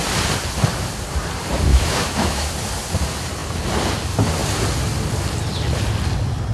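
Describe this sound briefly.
Dry straw chaff (bhusa) rustling and pouring as cloth sacks are emptied onto a heap, a busy crackling hiss.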